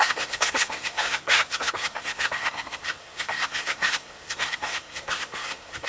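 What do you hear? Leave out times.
Sandpaper rubbed by hand over a worn wooden tabletop in long back-and-forth strokes.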